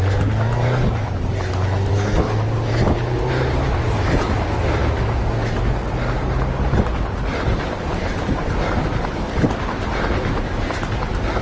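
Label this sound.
engine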